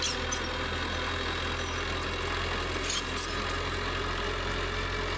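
Small Mitsubishi crawler bulldozer's diesel engine running steadily as the machine works. A few brief metallic squeaks from the steel tracks come near the start and about halfway through.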